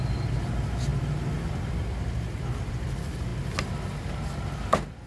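Steady low street rumble with background voices, broken by a few light knocks and, about five seconds in, one sharp blow of a cleaver on a wooden chopping block as roast duck is cut.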